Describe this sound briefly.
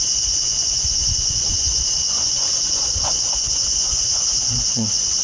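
Steady high-pitched chorus of insects in mangrove forest, several pitches held unbroken. Scattered light clicks and knocks from handling the spinning reel and the boat come through it.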